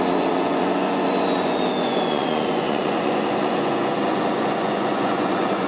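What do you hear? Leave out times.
Radio-controlled MAN 8x8 truck driving under load.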